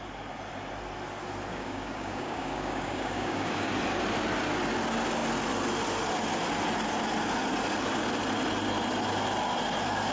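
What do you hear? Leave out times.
DB class 612 diesel multiple unit running through a station, its diesel engines and wheels swelling as it comes in and passing close by.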